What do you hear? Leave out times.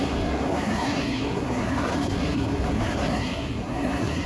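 BNSF double-stack intermodal freight cars passing close at speed: a loud, steady rumble and clatter of steel wheels on rail.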